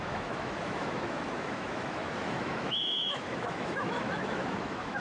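Water splashing as a group of people wades and jumps in. A short, shrill whistle blast comes about three seconds in, followed by a few brief cries.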